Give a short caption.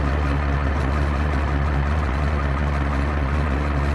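A large engine idling steadily, with a low, even drone that doesn't change.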